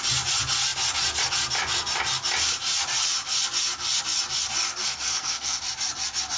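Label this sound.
hand sanding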